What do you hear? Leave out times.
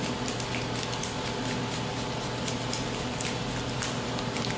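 A block of Parmesan cheese scraped back and forth on a flat handheld metal grater: faint, irregular scratchy ticks, over a steady low hum.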